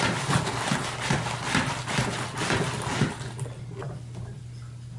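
A stirring utensil knocking against the sides of a plastic pitcher as salt is stirred into water, about two knocks a second, stopping a little past halfway.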